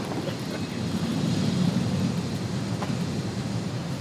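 Steady low rumble of vehicle noise with no distinct events.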